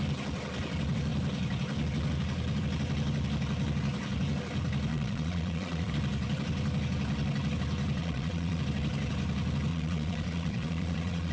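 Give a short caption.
Twin Mercury 300X V6 two-stroke outboards, built to 3.2 litres, running steadily at low speed in gear, their propellers churning the test-tank water.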